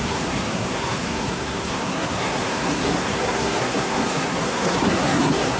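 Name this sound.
ocean waves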